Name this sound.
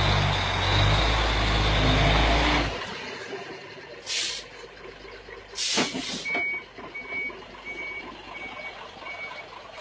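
truck reversing alarm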